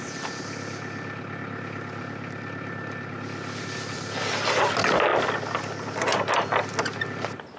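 A wooden barn door scraping open about four and a half seconds in, the loudest sound, followed by several sharp knocks and clatters of the door and latch. A steady hum runs underneath and cuts off just before the end.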